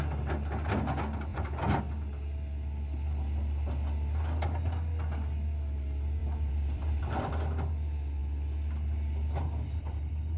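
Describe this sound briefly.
Matador ME220 crawler excavator's diesel engine running steadily.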